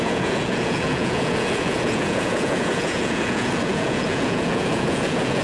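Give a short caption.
Freight train cars rolling past: the steady sound of steel wheels on rail from a string of tank cars, gondolas and covered hoppers.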